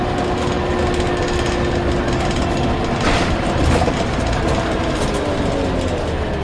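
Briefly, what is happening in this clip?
Inside a moving Scania CN94UB Omnicity bus: a steady drone from the diesel engine and driveline.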